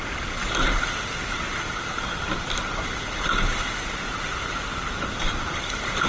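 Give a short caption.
Empacher rowing eight under way at a steady low stroke rate.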